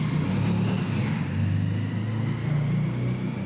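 A steady low rumble with no clear pattern, swelling a little in the middle, of the kind left by road traffic or a running motor.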